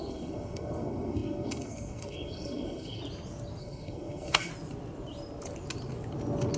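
Small birds chirping intermittently around the lake. About halfway through there is a single sharp swish as a float rod is cast out.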